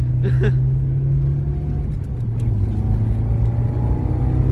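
Toyota AE86 engine running under way, heard from inside the cabin as a steady low drone. About two seconds in it dips briefly, then pulls again with its pitch slowly rising.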